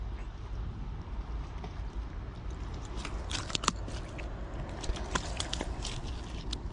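Close handling noise as pliers work a hook out of a sea bass's mouth: a cluster of sharp clicks and scrapes about three to six seconds in as the fish and the metal pliers are handled and set down on the stone, over a steady low rumble.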